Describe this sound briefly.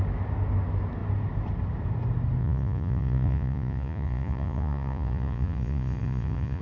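Union Pacific diesel locomotives running with a steady low engine drone while switching cars, mixed with road traffic passing close by.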